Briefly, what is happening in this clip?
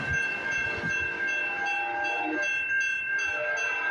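Amtrak Midwest passenger train rolling away over the rails with low wheel clatter, while grade-crossing warning bells ring steadily.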